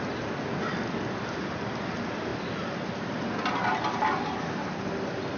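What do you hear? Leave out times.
Steady outdoor city noise under a storm sky.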